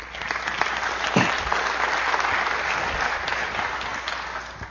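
Audience applauding, building up over the first second and fading out near the end.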